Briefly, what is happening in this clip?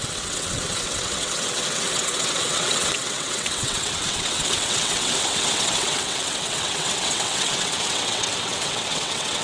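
Heavy rain falling in a steady hiss.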